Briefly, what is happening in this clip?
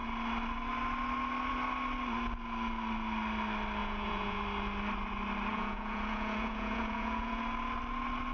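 A 2013 Yamaha YZF-R6's 599 cc inline-four engine running at steady road speed, its pitch rising and easing gently through the curves.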